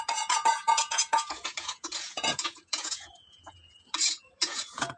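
Stainless steel vessels and utensils clinking and clattering against one another: a quick run of ringing clinks in the first second and a half, then scattered knocks.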